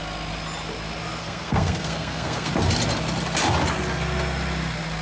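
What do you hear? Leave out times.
Garbage truck running steadily.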